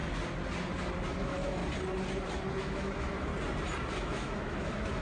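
Vintage IRT Lo-V subway cars rolling past close by as the train pulls out of an elevated station: a loud, steady rumble with wheels clacking over the rail joints.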